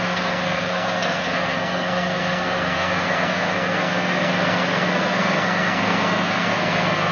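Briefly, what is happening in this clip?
Engines of a New Holland 1880 forage harvester and an International 966 Turbo tractor running steadily under load while chopping and blowing corn silage into a wagon. The drone is steady, with a few higher steady tones over it.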